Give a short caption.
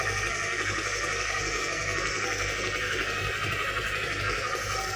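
An engine running steadily with a fast, even beat.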